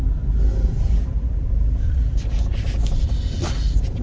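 Low, steady rumble of a car rolling slowly forward, heard from inside its cabin. A few short knocks and rustles sound around two and a half to three and a half seconds in, as the phone camera is moved.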